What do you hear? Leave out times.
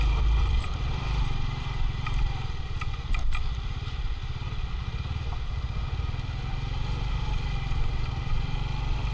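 Small motorcycle engine running as the bike is ridden slowly over a rough, rutted dirt track.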